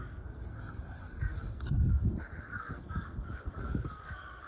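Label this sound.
crow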